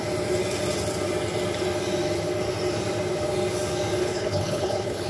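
Mustard seeds sizzling and crackling in hot oil in a steel pan on a gas stove, a steady sizzle with a hum underneath.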